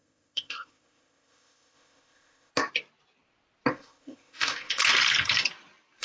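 Spatula scraping and knocking against a metal mixing bowl while thick cream cheese mixture is scooped out. There are a few sharp clicks, then two longer scraping bursts in the second half.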